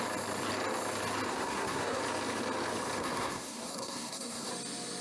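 Abene horizontal mill taking a slot cut with a side-and-face cutter in a metal bar: a rough, rasping cutting noise over the machine's running whine, from a cutter the machinist doubts is sharp. About three and a half seconds in the cutting noise drops away, leaving the steady whine of the running mill.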